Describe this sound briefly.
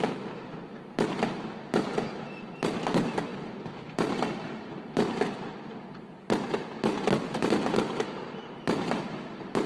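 Aerial firework shells bursting overhead.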